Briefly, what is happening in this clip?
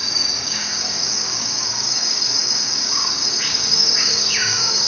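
Rainforest ambience from a film soundtrack, heard through a TV speaker.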